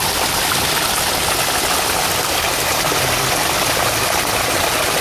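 Hot spring water flowing steadily over rocks near the spring's outlet.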